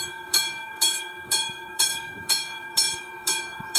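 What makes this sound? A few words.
crossing bell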